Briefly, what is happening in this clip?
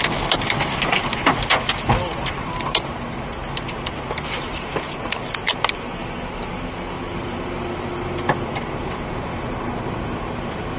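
Steady road and engine noise inside a moving car.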